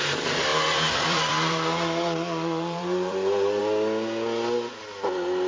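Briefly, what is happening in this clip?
Group A hillclimb race car's engine revving hard as it climbs, its pitch rising steadily under full throttle.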